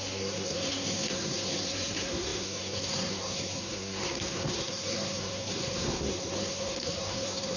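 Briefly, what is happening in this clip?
Aeroswift vacuum cleaner running steadily while it sucks up crunchy dry debris, its even motor hum broken by constant crackling and ticking of bits being pulled in, with several louder sharp pops.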